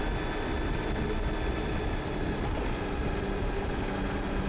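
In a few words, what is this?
RC car motor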